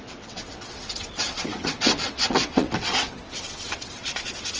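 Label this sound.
sander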